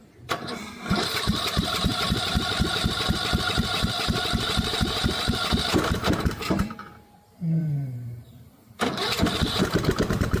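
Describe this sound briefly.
Briggs & Stratton lawn mower engine turned over by its electric starter from a jumper cable, a fast, even chugging in two bursts.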